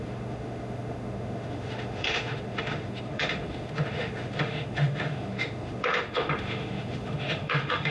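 Hand tool clinking and tapping against the metal of an engine's aluminium oil sump and its fittings: irregular sharp metallic clicks, a few at a time, more of them near the end, over a steady low hum.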